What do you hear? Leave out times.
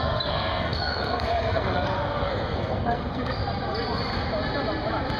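Basketball bouncing and dribbling on a hardwood gym floor amid players' running feet, with indistinct voices echoing around the hall.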